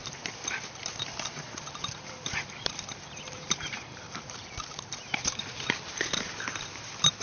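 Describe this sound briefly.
A puppy playing with a small soccer ball.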